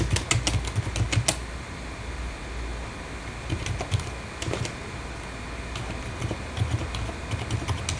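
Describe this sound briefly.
Typing on a computer keyboard.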